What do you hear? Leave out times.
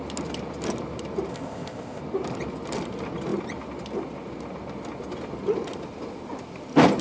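Cabin noise of a vehicle driving, with steady road rumble and many small rattles and clicks.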